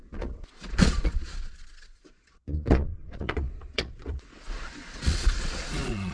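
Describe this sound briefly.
Knocks, thumps and rattles of a person getting into a pickup truck's cab through the driver's door and handling a shotgun and gear.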